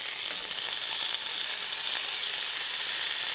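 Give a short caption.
Rectangular stacks of layered potatoes au gratin sizzling as they fry and crisp in butter and olive oil in a pan.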